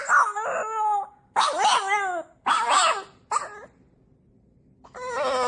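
French bulldog howling: a run of short, wavering howls, then one longer, steady howl near the end.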